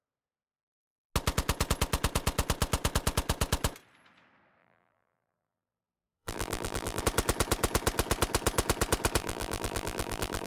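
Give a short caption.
Vickers .303 British water-cooled machine gun firing three bursts of a fast, even stream of shots: a short one, a slightly longer one.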